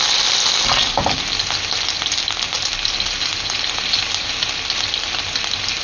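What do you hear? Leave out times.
Soy-marinated pork loin slices sizzling in oil in a nonstick frying pan.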